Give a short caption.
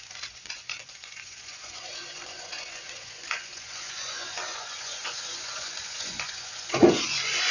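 Rice and diced vegetables sizzling in a hot nonstick frying pan as they are stirred with a spatula and tossed by shaking the pan. Occasional sharp knocks from the spatula and pan.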